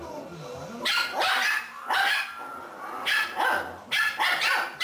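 Puppies barking during rough play: about nine short, sharp barks in quick bunches, starting about a second in.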